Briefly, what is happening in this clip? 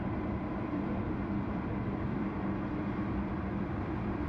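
Bucyrus 495HR electric rope shovel running: a steady machine hum with a few held low tones and a fainter higher tone over a dense rumble.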